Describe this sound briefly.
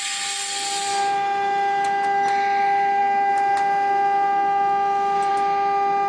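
Membrane forming press running with a loud, steady high-pitched whine, one tone with overtones.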